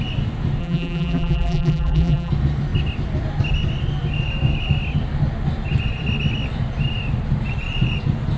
Matsu Pilgrimage Procession, Traffic sound, A lot of people, Directing traffic, Whistle sound, Gongs and drums